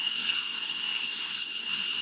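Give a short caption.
Jet engines of a parked F-15 idling: a steady high-pitched whine with several tones over a continuous hiss.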